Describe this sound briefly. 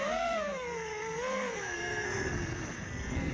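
Armattan Mongoose FPV quadcopter's brushless motors and propellers whining, the pitch rising and falling with the throttle.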